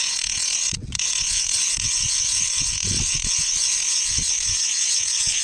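AC600-30D electric fishing reel running its motor and gears, a steady whirring whine as it winds in line. It stops briefly about half a second in, then picks up again, with dull handling thumps from the rod beneath.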